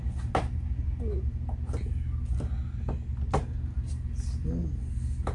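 A handful of sharp plastic clicks as fingers pry at the seam of a Toshiba all-in-one's plastic back cover, working its clips loose, the loudest about half a second in, over a steady low hum.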